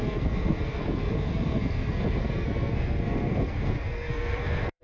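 Heavy wind rumble on the action camera's microphone as the mountain bike rolls fast down a paved road. It cuts off abruptly near the end.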